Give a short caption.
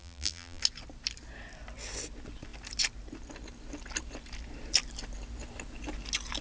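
Close-miked chewing of buttered lobster tail meat: wet mouth smacks and clicks at irregular intervals, over a steady low hum.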